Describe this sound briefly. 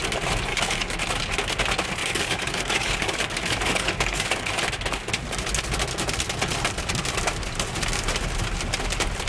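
Hail and heavy rain hitting a car's roof and windshield, heard from inside the cabin: a dense, unbroken clatter of sharp impacts over the steady rush of rain.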